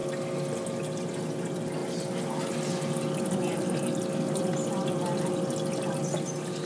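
Water circulating in a reef aquarium, trickling and splashing steadily over a steady low hum, with a single click near the end.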